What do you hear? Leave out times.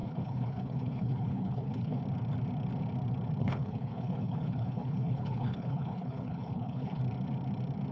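Steady, loud rumble of wind and road noise picked up by a bicycle-mounted camera while riding.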